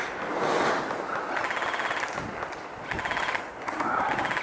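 Airsoft guns firing three short full-auto bursts, each well under a second, with a sharp click just at the start.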